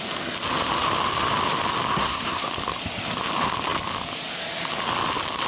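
Hart stick vacuum running with a steady whine that fades and returns a few times, as its wand sucks up small, hard, colourful debris from carpet, which crunches and crackles loudly as it rattles up the tube.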